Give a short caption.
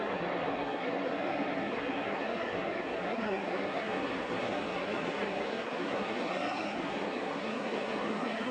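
A JR West 283 series "Ocean Arrow" limited express train running into an underground station platform. There is a steady, echoing rumble of wheels and motors.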